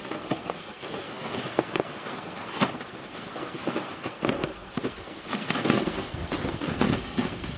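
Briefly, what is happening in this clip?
Dog sled runners sliding and scraping over snow in a steady rough hiss.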